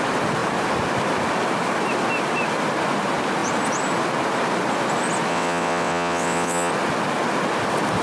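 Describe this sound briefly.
Steady rush of a shallow river running over rocks, with faint high bird chirps now and then.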